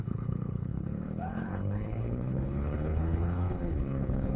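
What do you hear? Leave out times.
Yamaha R15 motorcycle's single-cylinder engine accelerating.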